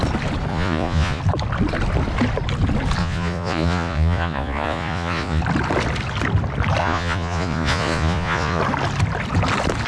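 Double-bladed kayak paddle strokes dipping and splashing in the water, about one a second, over a steady low rumble.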